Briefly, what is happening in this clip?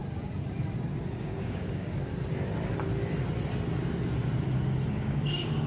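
Street traffic: cars and motorcycles running and passing in a steady low rumble.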